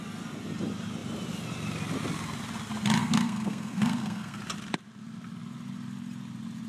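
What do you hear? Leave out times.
Two V-twin 1000 cc ATV engines, an Arctic Cat Thundercat and a Can-Am, running.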